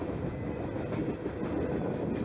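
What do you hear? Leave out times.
Freight cars rolling past on the adjacent track: a steady rumble of steel wheels on rail with intermittent clicks over the rail joints and a steady whining tone.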